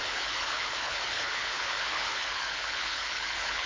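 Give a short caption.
BR Standard Class 7 steam locomotive 70000 Britannia letting off steam: a loud, steady hiss that does not change.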